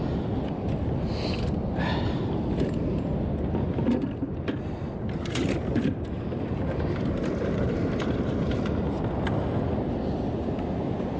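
Steady rush of ocean surf and wind on the microphone, with a few small clicks and knocks scattered through the first half.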